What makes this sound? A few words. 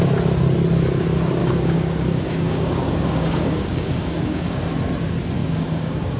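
engine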